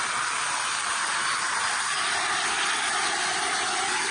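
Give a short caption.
CNC plasma cutter cutting a design out of steel sheet: a steady hiss of the cutting arc and its air jet.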